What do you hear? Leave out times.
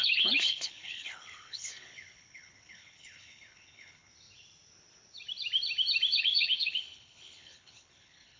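A songbird singing in three bursts of rapid, evenly repeated high chirps.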